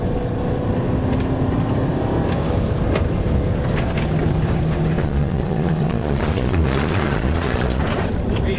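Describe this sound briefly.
Fiat Bravo driven hard on a gravel road: loud engine and tyre-on-gravel rumble heard from inside the cabin.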